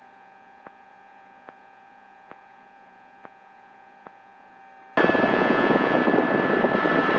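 Helicopter sound in flight, as heard in the cockpit. For about five seconds there is only a quiet steady hum of several even tones with faint ticks about once a second. Then, a little past the halfway point, loud rushing turbine and rotor noise with a steady high whine cuts in abruptly.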